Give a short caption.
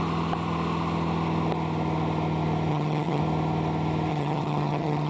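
Motorboat engine running steadily under way, with the rush of churning wake water.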